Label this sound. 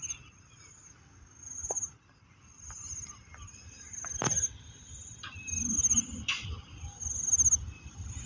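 insect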